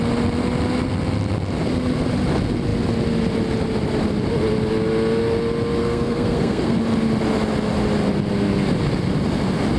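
Suzuki Hayabusa's inline-four engine running at a steady cruise, its pitch drifting only slightly, with heavy wind noise on the microphone.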